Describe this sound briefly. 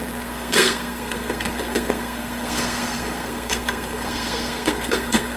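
Small clicks and knocks from hands handling the metal mechanism of a disassembled 5.25-inch floppy drive while greasing its rollers with a cotton swab.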